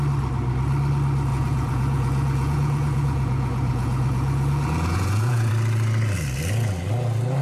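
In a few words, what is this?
car engine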